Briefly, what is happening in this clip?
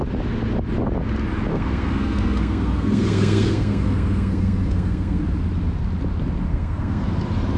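Road traffic passing on a city street, over a steady low rumble.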